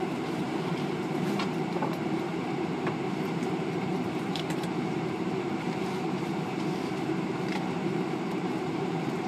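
Steady low rumble of airport terminal background noise, heard from behind the glass, with a few faint clicks.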